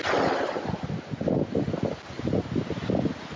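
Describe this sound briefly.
Wind buffeting the microphone over the rumble of a passenger train passing close by.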